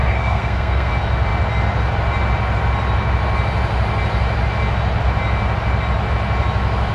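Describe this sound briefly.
Diesel-electric locomotives of a freight train's multi-unit lead consist running with the throttle up while the train stands ready to depart: a steady, deep engine drone, with a few faint clicks.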